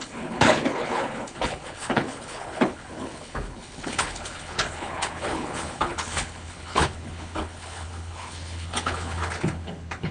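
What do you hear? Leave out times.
Irregular clicking, knocking and scraping as a fiberglass fish stick is pushed up through a hole in the ceiling drywall to route a cable.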